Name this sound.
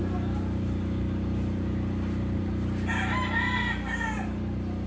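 rooster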